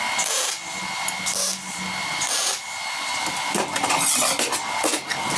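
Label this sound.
steel parts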